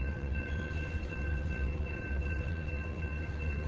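Freight train of tank cars rolling steadily past a grade crossing: a continuous low rumble of wheels on rail, with thin steady high-pitched tones ringing over it.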